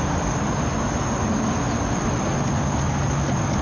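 Steady high-pitched insect chorus, a continuous trill.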